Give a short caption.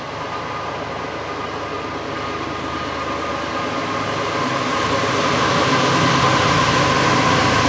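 Open-top CSX freight cars rolling past on the rails, with a few sharp clicks of wheels over rail joints.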